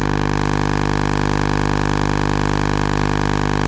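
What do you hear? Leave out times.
A loud, steady hum made of several constant tones that does not change at all, with no chanting heard.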